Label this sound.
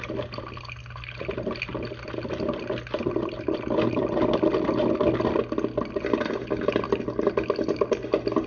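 running water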